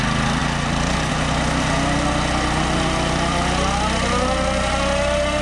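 Mini bike's small single-cylinder engine running at idle, then revved up with the bike standing still: its pitch climbs steadily over the last few seconds and starts to fall away at the very end.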